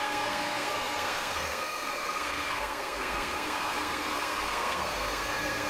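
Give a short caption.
Roborock Flexi Pro cordless wet-dry floor vacuum running in eco mode as it is pushed over a wooden floor: a steady motor whine over a hiss that swells louder several times.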